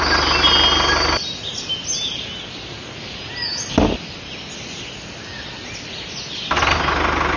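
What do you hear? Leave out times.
Birds chirping in the background.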